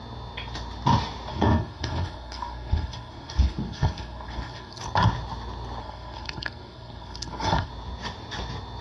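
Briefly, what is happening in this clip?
Irregular knocks, clicks and handling noises from a person moving about close to the microphone, a few of them loud, over a faint steady hum.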